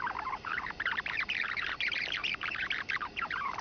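Rapid, high-pitched squeaky chattering from recorded news footage playing on a television, which sounds like tape being fast-forwarded.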